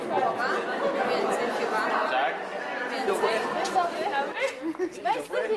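Speech: people talking, with several voices at once.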